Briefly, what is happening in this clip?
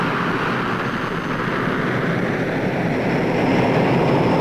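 Hawker Hunter's single Rolls-Royce Avon jet engine running as it taxis: a steady high-pitched turbine whine over a broad roar.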